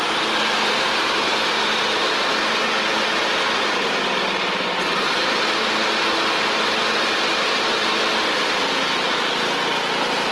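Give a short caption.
Craftsman LT1500 lawn tractor's newly installed replacement engine running steadily as the mower is driven on a test run.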